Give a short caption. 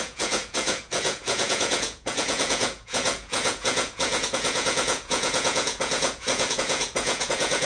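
Electric gel-ball toy blaster firing on full auto: a fast, even rattle of its motor-driven gearbox in stop-start bursts as the trigger is pulled and released.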